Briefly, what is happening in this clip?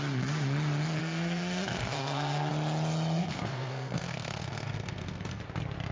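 Mitsubishi Lancer Evolution rally car's turbocharged four-cylinder engine accelerating hard through the gears, its note climbing and dropping back at each shift.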